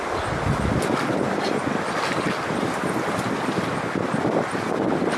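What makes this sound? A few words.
stream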